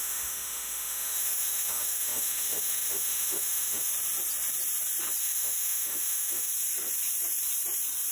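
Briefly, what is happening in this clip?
High-pressure washer wand spraying water onto brick steps: a loud, steady hiss of the jet on the masonry.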